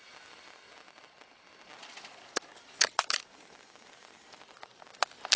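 Sharp clicks and knocks from the camera being handled: a single click, then a quick cluster of several near the middle and two more near the end, over the steady hiss of a car cabin on the move.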